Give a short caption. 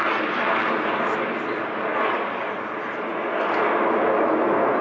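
Jet roar from a Sukhoi Su-27's twin AL-31F turbofan engines in display flight, with afterburners lit.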